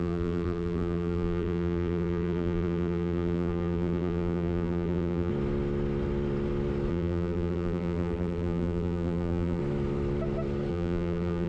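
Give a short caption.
Honda C70's small four-stroke single-cylinder engine running at a steady cruising pace under way, its pitch holding level.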